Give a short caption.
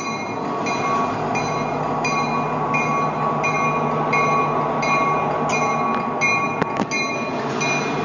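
Diesel locomotive B&O 3802 rolling slowly past with its bell ringing over and over at an even pace, over the low rumble of its diesel engine. There are a few sharp clicks along the way.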